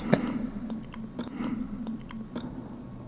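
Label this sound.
chewing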